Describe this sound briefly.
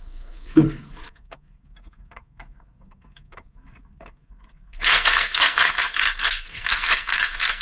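Metal tongs clattering against corn cobs and an air fryer's non-stick drawer as the cobs are turned over. A quiet gap follows.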